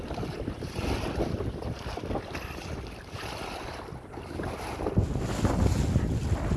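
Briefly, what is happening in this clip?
Choppy waves slapping and splashing against a plastic pedal kayak's hull and washing over the deck, with wind buffeting the microphone.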